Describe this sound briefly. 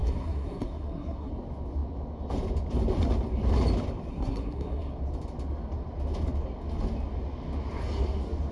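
Cabin noise inside a moving double-decker bus: a steady low rumble of engine and road, with a few louder knocks and jolts.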